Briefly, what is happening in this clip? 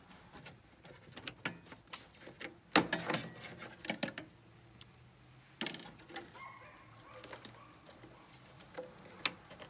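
Clicks, scrapes and rustles of spade connectors being pulled off an ICP gas pack's shorted control board while the wire harness is handled.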